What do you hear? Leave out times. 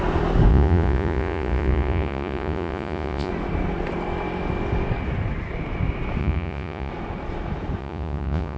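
A motor vehicle passing along the street.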